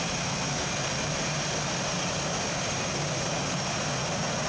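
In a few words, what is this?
aircraft engine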